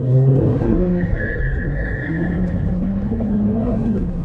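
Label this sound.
car engine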